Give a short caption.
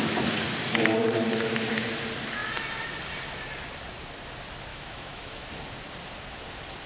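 Steady, even rushing noise of an indoor pool hall's air handling.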